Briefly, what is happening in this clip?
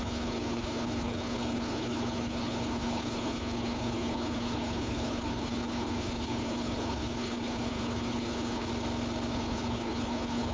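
Siemens iQ front-loading washing machine running steadily, its motor giving a constant hum with a steady whining tone. There are no pauses or drum reversals.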